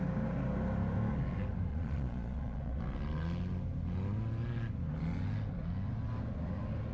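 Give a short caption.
Side-by-side UTV engine running hard, its pitch rising and falling over and over as the driver works the throttle. Heard from inside the open cab.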